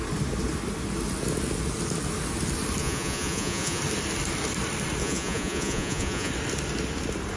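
Model train running along its track, a steady low whirring rattle of motor and wheels.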